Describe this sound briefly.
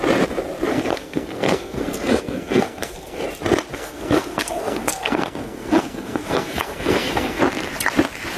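Close-miked crunching of matcha-dusted shaved ice as it is bitten and chewed, a dense irregular crackle of sharp snaps throughout.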